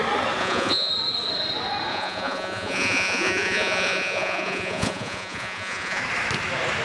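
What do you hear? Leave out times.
Indoor basketball game: a ball bouncing on the hardwood court amid voices echoing through the gym.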